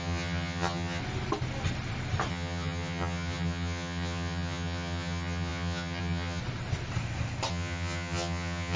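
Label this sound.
sawmill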